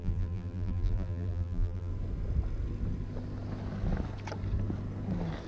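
Wind buffeting the microphone as a steady low rumble, with a couple of light clicks.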